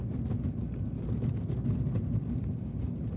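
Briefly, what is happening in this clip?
Car driving on a dirt and gravel road, heard from inside the cabin: a steady low rumble of engine and tyres, with a few faint knocks from the rough surface.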